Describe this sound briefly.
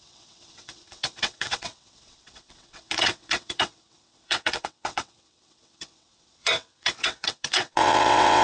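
Metal clicks and clinks of a hand wrench working the Jeep's front suspension bolts.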